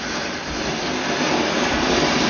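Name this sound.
firework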